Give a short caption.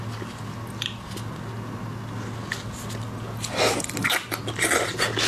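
Close-miked eating sounds of a person chewing raw sweet shrimp: wet mouth smacks and soft crunches at irregular intervals, over a steady low hum.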